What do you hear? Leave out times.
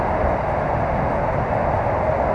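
A steady, even rushing noise with no distinct events, unchanged throughout.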